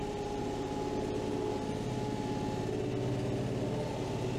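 A Kioti tractor's diesel engine runs steadily under load as it tows a chain harrow across the field. It grows a little louder about one and a half seconds in.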